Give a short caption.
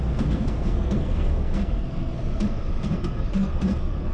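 Inside the cab of a Volvo B9R coach on the move: a deep, steady engine and road rumble with frequent small rattles and clicks from the cab fittings.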